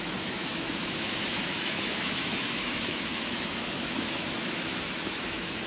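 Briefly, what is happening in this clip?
Steady hiss of city traffic on rain-wet streets.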